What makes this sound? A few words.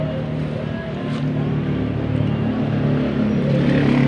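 vehicle engine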